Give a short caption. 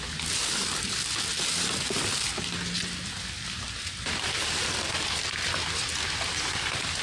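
Rain pattering on forest leaves: a steady hiss with scattered drop ticks.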